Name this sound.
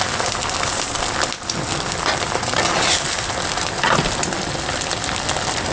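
frying egg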